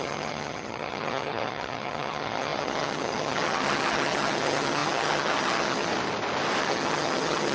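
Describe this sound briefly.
Steady rushing noise from the onboard audio of an EasyStar FPV plane gliding with its motor off.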